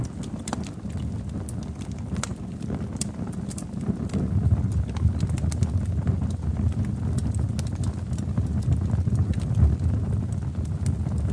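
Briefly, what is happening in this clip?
Wood logs burning in a fireplace, crackling with frequent irregular sharp pops and snaps over a steady low rumble.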